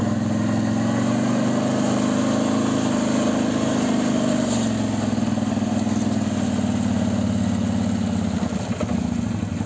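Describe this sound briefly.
Two-cylinder ATV engine running under load at cruising speed, its pitch rising and falling gently with the throttle.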